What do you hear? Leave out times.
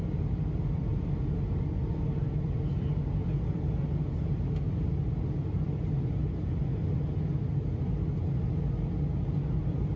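Steady low rumble of engine and air noise inside the cabin of an Airbus A321 airliner, with faint steady tones above it.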